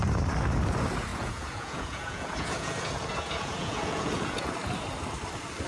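Road traffic noise with wind buffeting the microphone, louder and rumbling in the first second, then a steady lower hiss.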